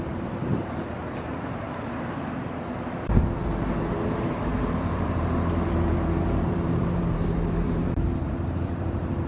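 Steady motor-vehicle engine hum with traffic noise. The hum grows louder after a click about three seconds in.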